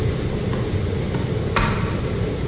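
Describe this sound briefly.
Library ambience: a steady low rumble.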